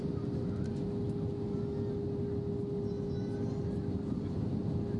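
Steady cabin drone of an Airbus A320-232 in flight, heard from a window seat over the wing: the IAE V2500 engines and the airflow make a constant low roar with a steady hum running through it.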